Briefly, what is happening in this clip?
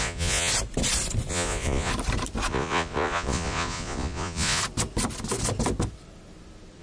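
Cordless drill spinning a hole saw.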